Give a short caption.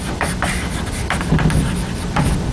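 Chalk writing on a chalkboard: faint, irregular taps and scrapes as the letters are written.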